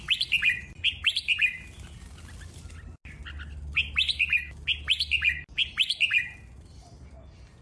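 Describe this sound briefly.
Red-whiskered bulbul singing.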